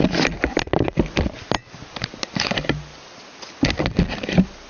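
Irregular clicks and knocks of footsteps and camera handling: a quick run in the first two seconds, a lull, then a few more about four seconds in.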